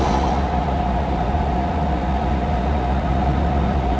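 A burst of rapid airsoft gunfire ends right at the start, leaving a steady hum with a thin constant whine.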